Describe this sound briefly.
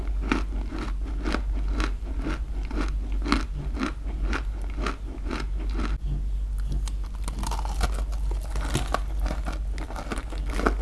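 Close-miked chewing of a mouthful of dry edible clay.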